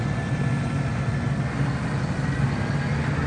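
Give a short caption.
New Holland CX8070 combine harvester running steadily under load while cutting barley: a constant low engine drone with machinery noise.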